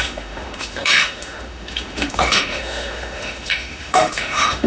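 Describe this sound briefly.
Metal forks and spoons clinking and scraping against a table top as two people scoop and twirl noodles, in irregular sharp clicks throughout.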